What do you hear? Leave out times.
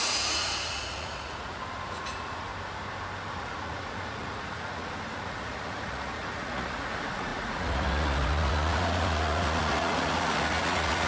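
Diesel railcar's engine running low and steady.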